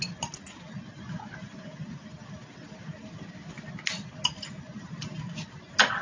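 Small glass clinks: a glass pipette tapping against glass test tubes standing in a wire rack while water is dispensed into them, a few scattered light clicks with a slightly louder brief clatter near the end, over a faint room hum.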